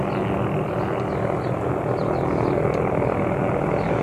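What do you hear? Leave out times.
Helicopter hovering overhead.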